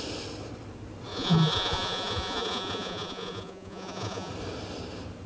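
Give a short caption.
Slow, deep breathing by a person in a resting yoga pose.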